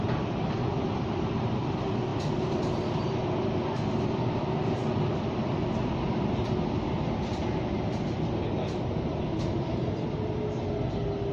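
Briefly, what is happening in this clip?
Singapore MRT train running through a tunnel, heard from inside the carriage: a steady rumble of wheels on rails with occasional light clicks.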